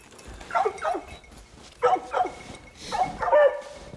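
Hunting hounds barking at a treed mountain lion, in short calls that fall in pitch at the end, mostly in quick pairs about a second apart.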